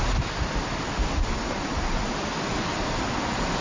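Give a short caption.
Wind buffeting the microphone in uneven low gusts over a steady rushing hiss with a thin high edge.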